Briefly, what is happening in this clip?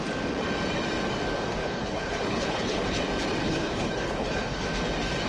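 Amtrak stainless-steel passenger coaches rolling past at close range: a steady loud rumble of wheels on rail with clickety-clack over the joints and a thin high ringing tone held throughout.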